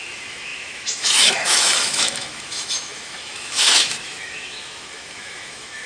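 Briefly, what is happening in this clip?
Handling noise as things are moved about.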